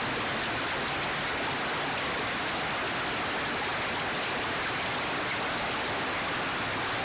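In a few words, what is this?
running water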